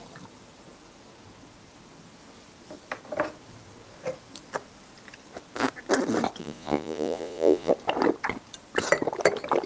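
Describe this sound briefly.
Eating sounds of drinkable konjac jelly, picked up close.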